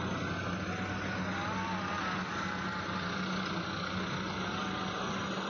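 Road traffic passing close by: vehicle engines running with a steady low drone amid tyre and road noise.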